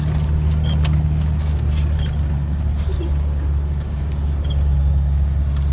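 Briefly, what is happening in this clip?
Jeep engine droning steadily, heard from inside the cabin while it drives over beach sand.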